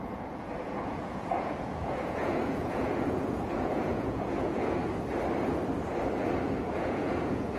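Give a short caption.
Electric commuter train on the Tokyu Toyoko Line passing through the station.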